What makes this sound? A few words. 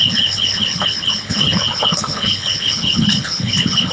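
insect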